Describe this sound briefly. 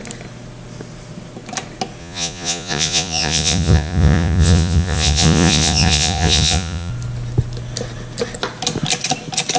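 Metallic clicking and rattling from an X-Pander hose coupling expander as its threaded expanding unit is handled and its pump handle is worked, in clusters of quick clicks.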